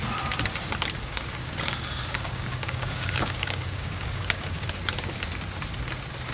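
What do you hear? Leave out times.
Wood fire crackling and popping inside a small cast-iron wood stove, freshly loaded with split wood and kindling: irregular sharp ticks and snaps over a steady low hum.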